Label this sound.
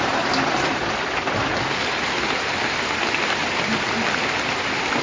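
rain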